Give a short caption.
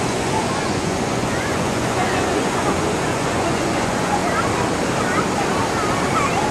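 Loud, steady rush of water falling and cascading over rocks at a waterfall, with faint voices of people calling and talking scattered through it.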